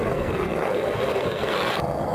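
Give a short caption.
F-16 fighter jets' engines rumbling loudly as the jets take off and climb away.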